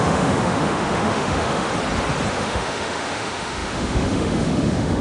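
Storm surf breaking and washing up a sandy beach, a steady rushing noise with a heavy uneven rumble of wind buffeting the microphone. It eases slightly about three and a half seconds in, then builds again.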